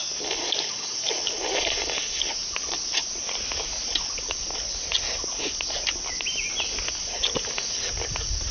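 Insects chirring in a steady high drone, with scattered sharp small clicks and taps and a low rumble swelling near the end.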